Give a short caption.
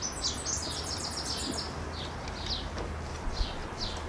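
Small songbirds chirping in quick runs of high notes, over a low wind rumble.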